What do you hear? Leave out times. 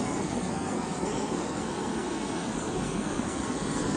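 Ocean surf breaking and washing up a sandy beach.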